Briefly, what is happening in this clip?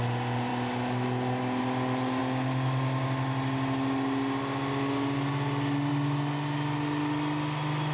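6.7-litre diesel truck engine running hard on a chassis dynamometer, its pitch rising and falling slowly.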